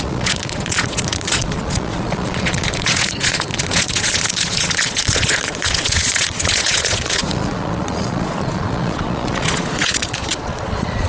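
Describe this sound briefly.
Thin plastic film wrapper of a triangular onigiri crinkling and crackling as it is pulled apart and peeled off by hand.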